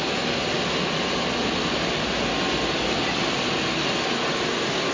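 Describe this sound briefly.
Air-cooled chiller running: a steady mechanical drone with a few light metallic clinks.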